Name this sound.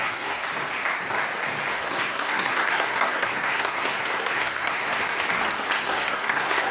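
applause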